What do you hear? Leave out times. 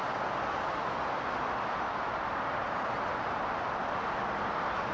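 Road traffic.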